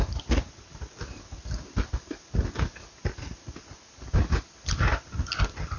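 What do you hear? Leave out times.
Close-miked crunching and chewing of Oreo cookies: crisp bites and crunches following one another irregularly, with no pause.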